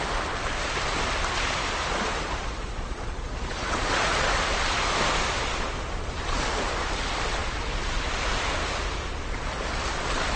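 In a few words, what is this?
waves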